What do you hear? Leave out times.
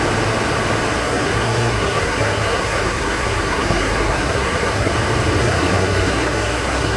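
Steady low hum under an even hiss, with no distinct events: background machinery or ventilation noise.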